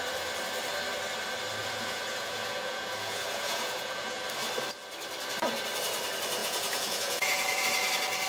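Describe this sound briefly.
A small power tool runs steadily while working wood.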